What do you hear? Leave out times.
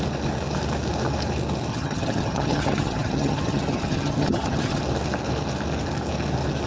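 Water at a rolling boil in a stainless steel saucepan with a blue crab cooking in it: a steady bubbling hiss.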